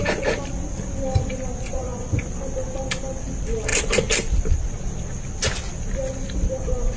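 Crickets chirring steadily at night, with short sharp smacks and clicks of someone eating by hand, loudest in a quick cluster a little past halfway.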